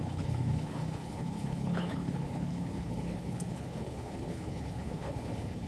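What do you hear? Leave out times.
Low, steady rumble of a vehicle engine running nearby, with a few faint clicks and taps as a new fan belt is worked by hand onto the engine's pulleys.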